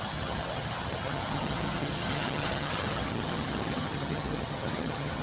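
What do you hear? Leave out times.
Atlantic Ocean surf breaking and washing over rock ledges.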